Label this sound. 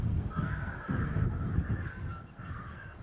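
myna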